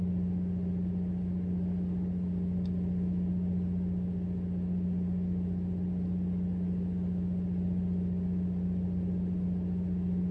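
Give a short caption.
Fishing boat's engine running with a steady, loud low drone.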